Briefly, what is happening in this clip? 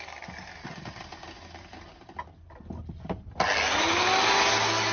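Electric angle grinder with an abrasive disc grinding a knife blade, its motor whine wavering in pitch as the disc is pressed into the metal.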